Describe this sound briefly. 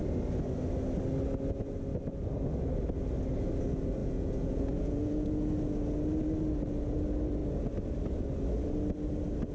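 Can-Am Maverick X3 Turbo RR side-by-side's turbocharged three-cylinder engine running under way, its pitch rising and falling as the speed changes, over a steady low rumble.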